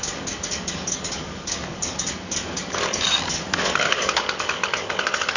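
Chainsaw idling as it is carried, with a fast, even putter.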